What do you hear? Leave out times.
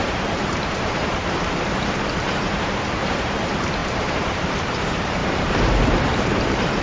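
Steady rain falling, a dense even hiss.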